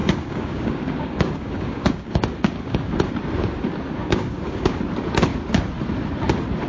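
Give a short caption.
Fireworks display.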